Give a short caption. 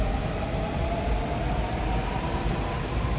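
Seoul Subway Line 4 electric train running through the station without stopping: a steady rumble of wheels on rail, with the traction motor whine rising slowly in pitch as the train accelerates.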